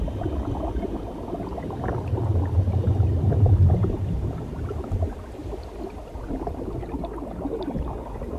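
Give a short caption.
Underwater bubbling and gurgling from air bubbles streaming up out of helmet-diving helmets fed by surface air hoses.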